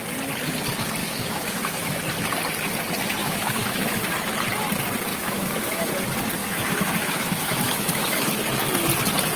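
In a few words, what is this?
running water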